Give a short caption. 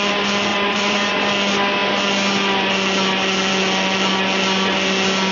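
Steady electric hum with many overtones from the small RC wing's electric motors, heard through the onboard micro camera's microphone during level flight.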